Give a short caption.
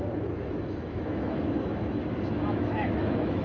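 Indistinct voices of several people talking over a loud, steady rumbling noise that slowly grows louder.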